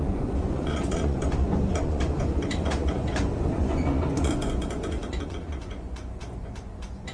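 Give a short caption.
LUTZ traction elevator car travelling through its shaft, heard from inside the car.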